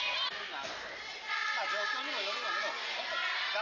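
Voices in a sports hall: girls shouting and calling, with held high-pitched calls from about one and a half seconds in, over a lower man's voice.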